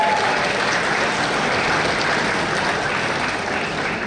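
Audience applauding a graduate whose name has just been called, the clapping easing off near the end.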